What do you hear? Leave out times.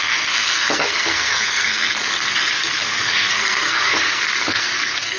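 Hot ghee with fried cashews sizzling in sweet pongal in a steel pot as it is stirred in: a steady hiss that slowly fades, with a few light knocks.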